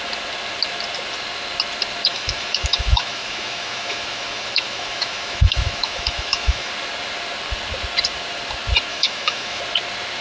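Computer keyboard being typed on: faint, irregular key clicks coming in short bursts with brief pauses between them.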